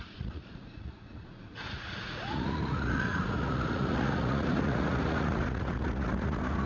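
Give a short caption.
Ride noise aboard a launched steel roller coaster: wind buffeting the microphone over the train's rumble on the track, with a few short yells from riders.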